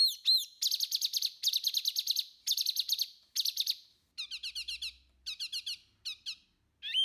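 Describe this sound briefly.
Wambi mini songbird singing in rapid bursts ('tembakan').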